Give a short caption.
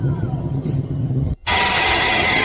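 Small cordless handheld vacuum motor running with a steady high whine.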